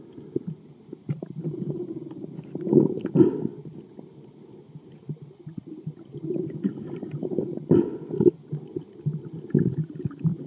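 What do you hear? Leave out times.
Muffled underwater sound recorded through a waterproof phone housing: low, uneven rumbling and gurgling of moving water, broken by frequent irregular knocks and clicks.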